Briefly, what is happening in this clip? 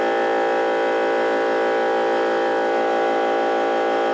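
Pneumatic impact gun hammering in short bursts on seized, salt-corroded cylinder-head bolts of a Rotax 587 two-stroke engine.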